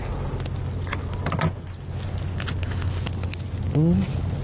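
Eating by a small charcoal grill over a steady low hum: scattered sharp clicks and taps of chopsticks and chewing, and a short rising 'mm' from a voice about four seconds in.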